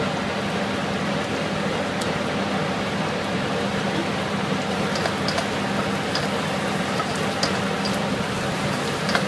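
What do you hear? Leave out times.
Chopped garlic sizzling in oil in a stainless steel wok over a gas flame.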